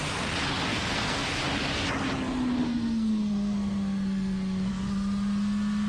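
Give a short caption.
Suzuki GSX-R1000 K7's inline-four engine heard from on board under way, its revs rising and falling slowly.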